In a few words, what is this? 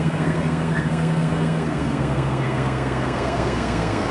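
freight train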